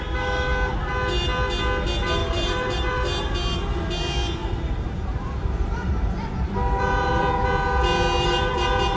Ulm, Deutschland - Crowd Cars Horn Parade World Champion League Football Germany 02
Es ist geschafft. Für die Fußballbegeiterten in Ulm und ebenso der ganzen Welt ein Event des Jahrhunderts. Ich habe es mir selbstverständlich nicht nehmen lassen und bin nach dem Sieg der deutschen Mannschaft in die City Ulms gefahren um den feiernden Menschen zu lauschen. Verrückt, wie die alle gefeiert haben. Vom Justizgebäude aus bis zumBahnhof war alles komplett verstopft, Menschen auf, in, um Autos herum, Auf Autodächern sitzend, Rufen, Schreiend, Hupend. Aufregend !
Aufgenommen wurde mit einem ORTF Setup (MKH8040) in einen Sounddevices 702T recorder
heim@rt - eine klangreise durch das stauferland, helfensteiner land und die region alb-donau